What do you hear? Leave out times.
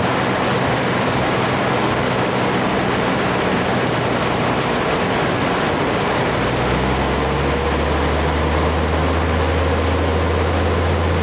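Steady drone of a light plane's piston engine and propeller, heard from aboard the aircraft in flight, with a rushing wash of air and engine noise.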